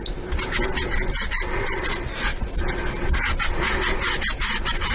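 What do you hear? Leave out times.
Sponge applicator of a bottle of liquid black shoe polish scrubbed in quick repeated strokes over the textured black covering of a portable radio's case, a dry scratchy rubbing.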